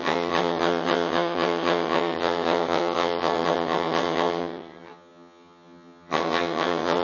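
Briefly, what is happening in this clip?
Rubber mallet tapping ceramic floor tiles down into the mortar bed to seat and level them.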